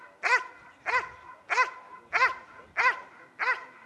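A Malinois police dog barking steadily and rhythmically at a helper in a bite suit, about one and a half barks a second, each bark rising and falling in pitch. The dog is holding the man at bay by barking, not biting, as in the KNPV guard-and-bark (stokstellen) exercise.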